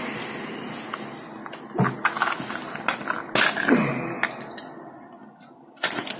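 Handling noise from small clear plastic bit boxes being put down and picked up: a few scattered clicks and light knocks, the sharpest about three seconds in, with another near the end.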